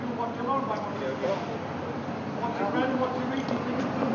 China Town
Gearge Street, men working, cars, people